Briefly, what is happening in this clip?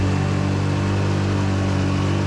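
ATV engine running steadily at an even, low pitch.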